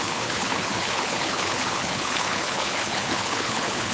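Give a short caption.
A rushing stream flowing over rocks, a steady, even hiss of water.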